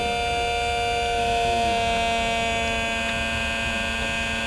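Small electric motor running steadily with a buzzing hum made of several steady tones.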